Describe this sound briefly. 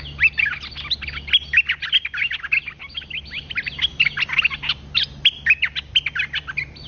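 Stripe-throated bulbuls chattering in rapid runs of short chirps, almost without a break: a caged decoy calling in a wild territorial bird.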